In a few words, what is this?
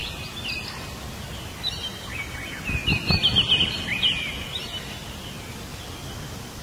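birds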